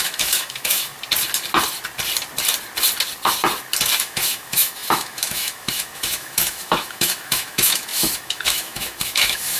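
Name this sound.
ink blender tool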